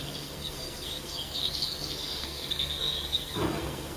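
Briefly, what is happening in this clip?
Small birds chirping and twittering over a steady low hum.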